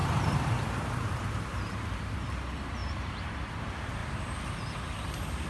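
Road traffic: a motor vehicle's low rumble that slowly fades away, with short high bird chirps now and then.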